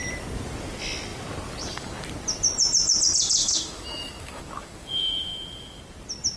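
A small songbird singing a quick series of high notes that step down in pitch, twice, about four seconds apart, with a single thin whistled note between them.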